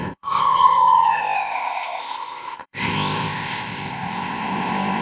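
A siren sweeping down in pitch once over about a second and a half, loud. After an abrupt cut, the steady noise of cars passing with engines running.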